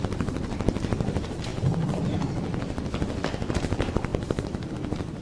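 A small audience applauding: many quick, irregular hand claps run on steadily.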